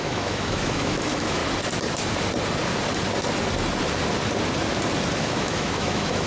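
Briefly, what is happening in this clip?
Wilesco D24 toy steam engine hissing steam, with scattered sharp crackles and spits.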